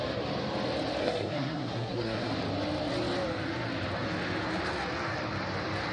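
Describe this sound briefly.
Several dirt late model race cars running at racing speed, their V8 engines loud and overlapping, the pitch wavering up and down as cars throttle and lift around the track.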